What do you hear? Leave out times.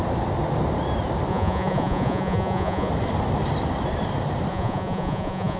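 Outdoor ambience: a steady low rumble with faint bird chirps and short whistles scattered through it, several of them gliding in pitch.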